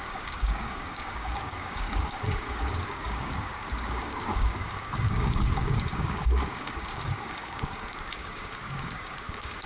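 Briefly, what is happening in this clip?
Underwater ambience heard through a submerged camera: a steady scatter of sharp clicks and crackles over a faint hiss, with irregular low thumps throughout.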